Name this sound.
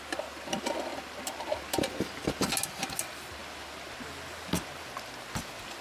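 object handling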